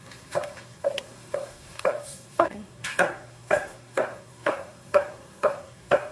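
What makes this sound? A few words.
knife chopping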